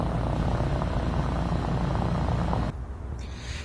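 A pot of eggs in water at the boil, bubbling with a steady low rumble that cuts off about three seconds in.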